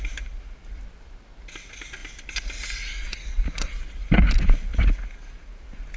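Handling noise of a paintball marker and gear, with scraping and crackling of dry fallen leaves as the player moves, scattered clicks, and a heavy low knock about four seconds in.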